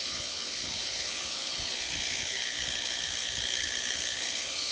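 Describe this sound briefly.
Electric hair clippers running steadily while shaving a head of long hair.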